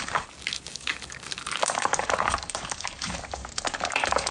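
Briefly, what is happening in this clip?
Clear slime packed with coloured gel beads being squeezed and kneaded by hand.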